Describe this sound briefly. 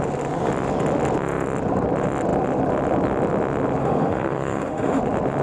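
Wind buffeting the microphone and road noise of a bicycle-mounted camera while riding along a road.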